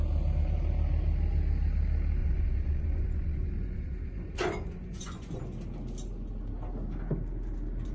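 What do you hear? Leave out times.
An equipment engine running steadily.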